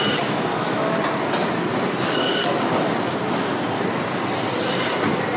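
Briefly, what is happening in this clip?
Car assembly-hall noise: a steady wash of machinery with scattered metallic clinks and clicks.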